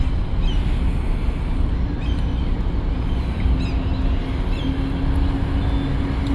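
Urban street ambience: a steady low traffic rumble with short bird chirps about once a second. From about three and a half seconds in, a steady engine hum comes in from an approaching vehicle.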